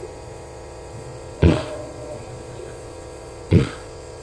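Two sharp knocks of hard objects, about two seconds apart, over a steady electrical hum.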